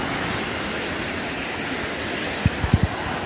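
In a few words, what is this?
fountain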